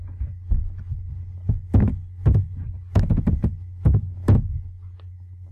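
Computer keyboard being typed on: about ten separate key presses at an uneven pace, each with a dull thump, stopping about a second and a half before the end. A steady low electrical hum runs underneath.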